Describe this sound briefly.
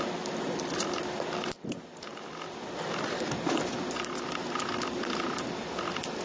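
Flathead screwdriver prying around the seam of a Chipolo ONE Spot tracker's plastic case: faint scraping with many scattered sharp clicks of tool and plastic.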